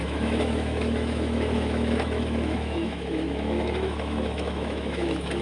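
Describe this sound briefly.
Motorcycle riding over a rocky, bumpy dirt road.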